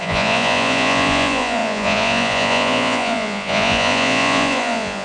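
Electric mixer grinder running at full speed, its stainless-steel jar held shut by hand, grinding mutton with ginger and garlic. The motor's whine starts suddenly, dips in pitch twice as the load shifts, and winds down near the end.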